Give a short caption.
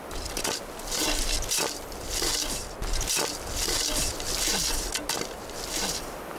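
Spruce branches being shaken and raked by hand.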